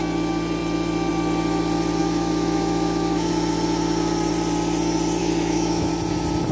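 Pneumatic air scribe buzzing steadily as it chips chalk matrix away from an ammonite fossil. Near the end, rumbling handling noise and a couple of sharp knocks.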